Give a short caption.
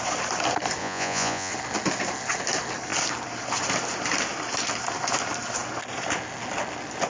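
Three-week-old golden retriever puppies scrabbling and padding about on newspaper, with crinkling paper and many small irregular taps, and a few soft high squeaks from the puppies.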